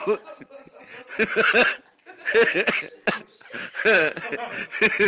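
People laughing hard, in about five loud bursts of quick rhythmic pulses.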